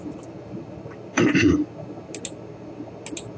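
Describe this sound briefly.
Computer mouse clicking.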